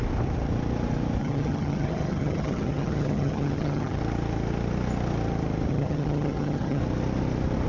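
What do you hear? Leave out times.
Go-kart engine heard from the driver's seat, running hard around a track, its pitch rising and falling again and again as the kart slows for corners and accelerates out of them, over a heavy low rumble.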